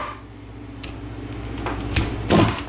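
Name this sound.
metal tools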